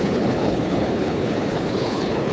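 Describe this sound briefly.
Steady rush of a fast-flowing river running over shallow, stony riffles.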